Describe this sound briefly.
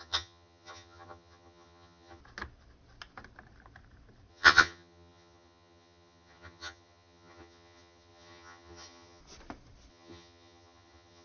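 Irregular clicks and knocks of metal panel clamps being handled, fitted onto a cubicle panel's top edge and tightened with an Allen wrench. A few sharper knocks stand out.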